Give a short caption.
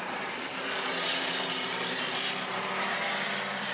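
Engines of several dirt-track race cars running hard in a pack.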